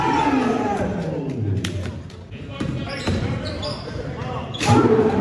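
Basketball game in an echoing gymnasium: people shouting, one long falling call early on, and a louder burst of voices near the end, with a basketball bouncing and sharp knocks on the hardwood court.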